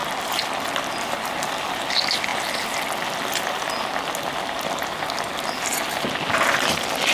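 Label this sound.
simmering sauce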